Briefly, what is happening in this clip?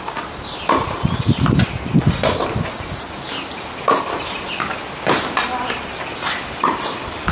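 Tennis rally on an outdoor hard court.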